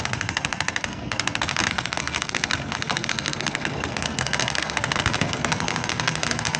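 Rapid machine-gun fire in long continuous bursts, simulated for a mock aerial battle, with a short break just after half a second in. Underneath runs the steady drone of the vintage aircraft's piston engines.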